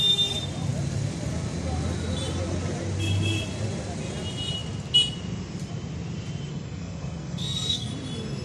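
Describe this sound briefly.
Street traffic: a steady rumble of passing vehicles with frequent short horn toots, one or two longer horn blasts among them.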